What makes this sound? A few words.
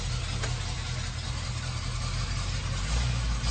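truck engine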